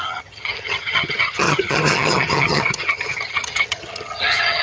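Recorded wild boar grunts played from a children's sound book's button speaker, a rough, noisy sound loudest around the middle. Near the end a held hooting call begins, the owl page's recording.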